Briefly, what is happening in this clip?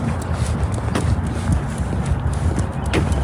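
Walking footsteps on an asphalt path, a loose series of light steps over a steady low rumble.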